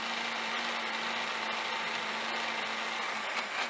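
Hand-held immersion blender running steadily, blending hummus in a tall jar. Its steady hum breaks up about three and a half seconds in.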